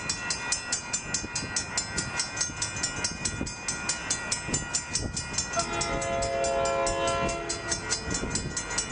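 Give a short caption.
Coaster commuter train led by an EMD F40PH diesel locomotive sounding its air horn for a grade crossing: long, long, short, long, over a crossing bell ringing steadily and the low rumble of the diesel. After the last blast the louder rushing noise of the train going by takes over.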